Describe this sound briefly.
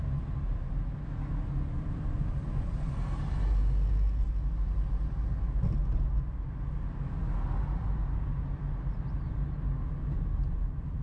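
Car engine and tyre road noise heard from inside the cabin.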